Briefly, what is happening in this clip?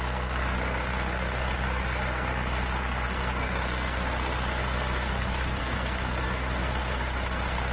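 Diesel engine of a 2003 Bobcat 753 skid steer loader idling steadily.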